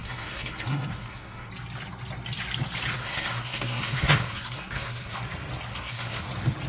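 Water running from a kitchen sink sprayer, splashing over a wet dog in a stainless steel sink, with a sharp knock about four seconds in.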